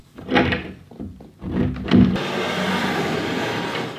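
A wooden shelf board being handled and set against a wall panel: a few separate knocks and bumps, the loudest just after halfway, then a steady rushing noise to the end.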